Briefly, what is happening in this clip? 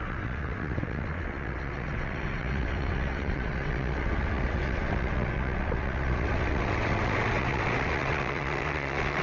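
Renault Mégane RS 250 Cup's turbocharged 2.0-litre four-cylinder under hard acceleration on track, its note climbing through the revs.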